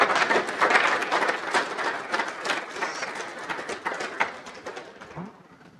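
Audience applauding, the clapping loud at first and fading away over about five seconds.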